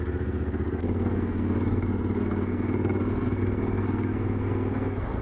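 Motorcycle engine heard from the rider's seat while riding, running steadily and getting louder about a second in.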